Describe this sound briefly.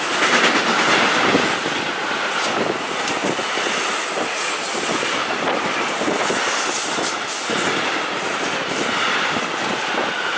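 Electric locomotive and an intermodal freight train of pocket wagons carrying lorry trailers rolling through: steady rolling noise with clicking of wheels over rail joints and some thin wheel squeal.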